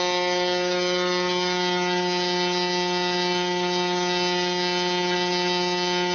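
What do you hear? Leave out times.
Post-Soviet solid-state Tesla coil firing spark streamers from its breakout point: a steady, loud buzz at the coil's interrupter rate.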